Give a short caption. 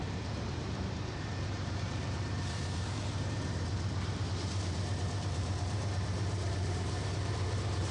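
Freight train of autorack cars rolling past: a steady rumble and rattle of steel wheels on rail and clattering car bodies.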